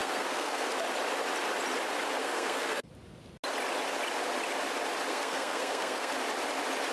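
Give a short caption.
Steady, even rush of falling and flowing water from a waterfall and its stream.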